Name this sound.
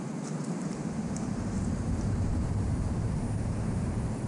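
ambient rumble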